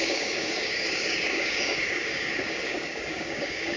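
Passenger train rolling away along the track, its noise of wheels on rails slowly fading into a steady hiss.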